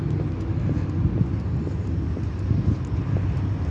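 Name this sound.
car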